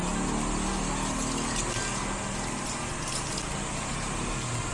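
Steady low background rumble, with a single light click about two seconds in.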